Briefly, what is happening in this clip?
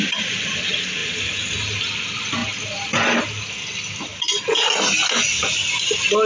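Raw beef pieces sizzling in hot oil in an aluminium pressure cooker as they start to fry in garlic-ginger paste, the hiss slowly thinning.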